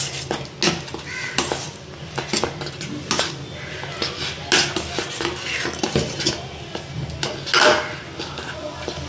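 A steel spoon stirring thick, sticky sweet pongal in a metal pot, with a run of soft scrapes and clinks against the pot. A louder, sharper sound stands out about seven and a half seconds in.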